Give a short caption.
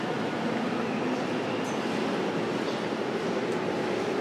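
Onboard running sound of a JR East E233 series electric train, heard in motor car MoHa E233-7433.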